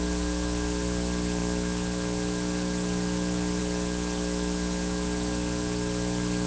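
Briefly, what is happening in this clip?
Steady electrical mains hum with a faint hiss, at a low level: the background of the recording chain between programme items.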